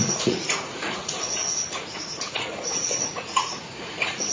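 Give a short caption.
Close-miked eating sounds of chicken curry and rice eaten by hand: soft mouth clicks and chewing.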